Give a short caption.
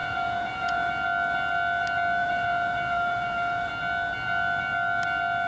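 Japanese railway level-crossing warning bell ringing steadily in a pulsing two-tone ding.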